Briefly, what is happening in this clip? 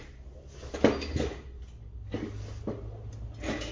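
Small tools and smartphone parts being handled: scattered light clicks and taps.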